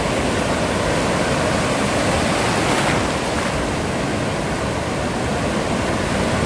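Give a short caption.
Ocean surf.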